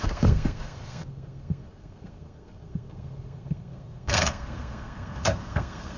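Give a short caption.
A handful of sharp clunks and clicks from seat fittings and gear being handled inside a camper van.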